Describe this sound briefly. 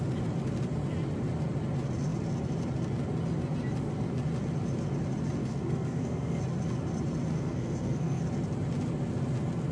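Steady low drone of a Boeing 777-300ER's engines and airflow heard inside the passenger cabin in flight, unchanging throughout.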